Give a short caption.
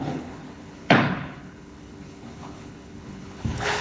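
A knife cutting a slice from an orange on a wooden chopping board.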